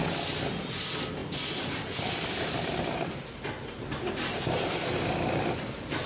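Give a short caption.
Multihead weigher of a cat food packaging machine running.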